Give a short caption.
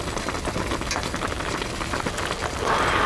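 Food frying and sizzling in a pan, with scattered small clicks and scrapes as it is stirred.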